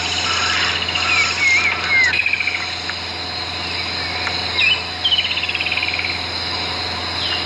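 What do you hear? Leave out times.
Bush ambience.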